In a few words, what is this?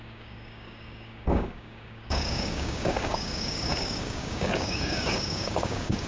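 insect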